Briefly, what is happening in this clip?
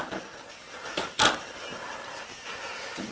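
Drawknife (pull knife) shaving a pallet-wood paddle shaft: a run of short, irregular scraping strokes as the blade peels off curls of wood.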